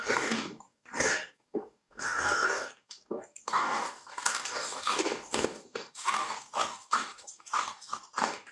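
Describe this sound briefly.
Close-up eating of a soft jelly sweet: wet squelching, smacking and sucking mouth sounds in quick irregular bursts, with short pauses.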